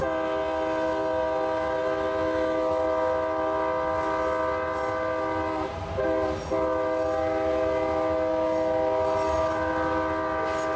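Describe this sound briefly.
Air horn (a Nathan K3LA) on a Norfolk Southern diesel locomotive blowing for a grade crossing.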